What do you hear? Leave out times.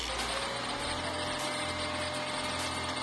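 Engine of heavy machinery running steadily.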